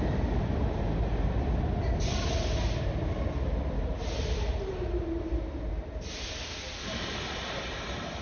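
R46 subway train pulling into an underground station and slowing to a stop: a loud rumble of wheels on the rails, with a motor whine that falls in pitch as it slows. Three bursts of hiss come in over it, the last lasting through the end.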